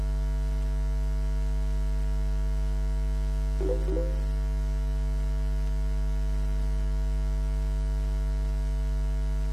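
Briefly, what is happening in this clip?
Steady electrical mains hum with a low buzz, unchanging throughout.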